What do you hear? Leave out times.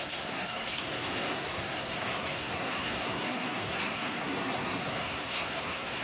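Factory-floor noise of a poultry processing line: conveyors and machines running steadily.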